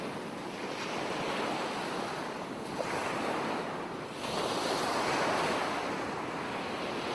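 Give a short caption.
Ocean surf.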